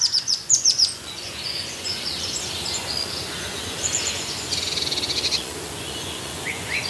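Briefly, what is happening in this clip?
Birds calling in bushland: several runs of quick, high descending chirps, with buzzier trills between them, over a faint background hiss.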